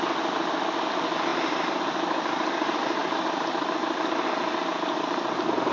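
Radio-controlled model pilot boat's motor running steadily as the boat cruises under power.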